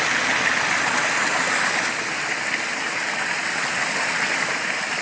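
A mountain stream cascading down a small waterfall, its water rushing steadily.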